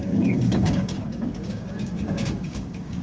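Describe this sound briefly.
Interior of a Tatra T3 (MTTCh) tram: knocks and rattles with some faint voices.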